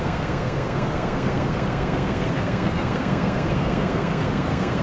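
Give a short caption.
Steam whistle of the Durango & Silverton's K-36 locomotive #480 blowing a long chord of several notes together.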